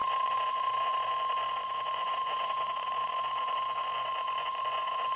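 NOAA Weather Radio warning alarm tone: a single steady 1050 Hz tone held for nearly six seconds, coming through a Midland weather radio's speaker with static around it, and cutting off sharply near the end. It is the alert tone that announces a warning broadcast, here a severe thunderstorm warning.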